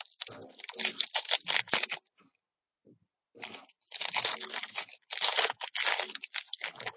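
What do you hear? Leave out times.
Foil baseball-card pack wrapper being crinkled and torn open by hand: dense, irregular crackling in two bouts.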